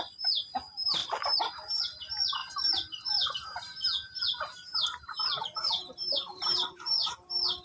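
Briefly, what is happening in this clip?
Birds and poultry calling.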